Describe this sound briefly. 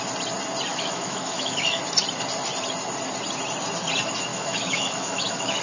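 Budgerigars chirping.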